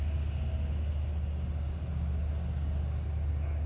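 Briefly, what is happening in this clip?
Diesel engines of a catamaran fireboat running steadily as it manoeuvres off a pier, a deep, steady rumble.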